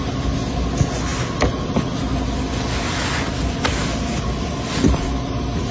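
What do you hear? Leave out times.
Thin nonwoven protective seat cover rustling as it is pulled and handled over a car seat, with a few short knocks, over a steady low hum.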